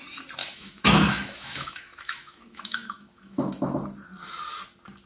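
Close-up eating sounds of a man eating chicken curry and rice by hand: irregular chewing and mouth noises, the loudest burst about a second in.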